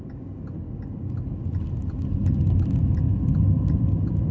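Low rumble of a car driving, road and engine noise heard inside the cabin. It swells louder about one and a half seconds in and eases off near the end, with faint light ticks over it.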